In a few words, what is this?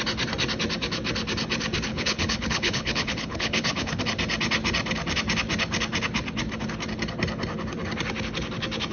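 scratch-off ticket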